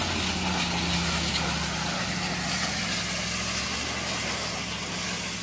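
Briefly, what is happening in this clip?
Truck engine running and being revved, its pitch rising and falling again and again.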